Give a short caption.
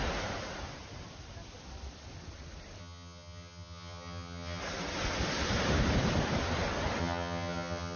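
Small sea waves breaking and washing up a sandy beach.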